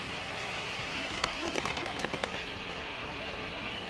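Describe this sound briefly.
Steady outdoor rushing noise.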